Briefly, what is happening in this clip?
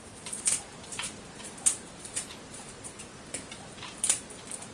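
Rosemary needles being stripped off the sprigs by hand: faint, scattered small clicks and rustles at an uneven pace, as the needles snap off and drop onto a cutting board.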